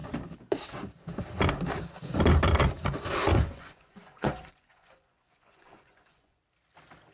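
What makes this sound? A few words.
gas can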